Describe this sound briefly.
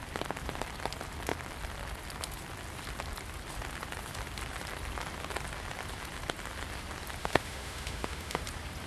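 Rain-swollen stream running steadily, with scattered sharp taps over the water noise.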